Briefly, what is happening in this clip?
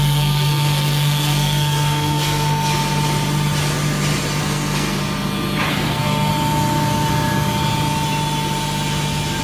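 Hydraulic power unit of an Enerpat automatic metal swarf baler, its electric motor and pump running with a steady hum and whine.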